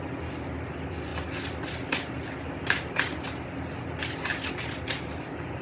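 A deck of cards being shuffled by hand: faint, irregular quick flicks and riffles that begin about half a second in.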